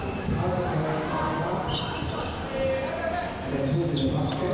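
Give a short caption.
Dodgeballs bouncing and thudding on a sports hall floor, with players' shouts and chatter throughout, all ringing in a large hall.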